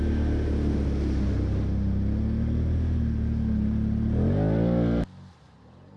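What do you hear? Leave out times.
ATV engine running on the trail, its pitch rising and falling with the throttle.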